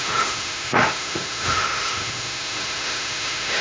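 Shrimp sizzling steadily in hot oil in a nonstick skillet, with a single sharp tap about a second in.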